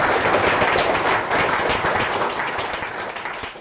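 Audience applauding: many hands clapping at once, tapering off near the end.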